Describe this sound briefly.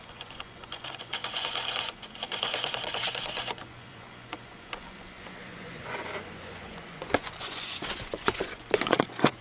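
Scattered clicks, taps and rustling of plastic taillight and trim parts being handled and fitted on a car's rear door.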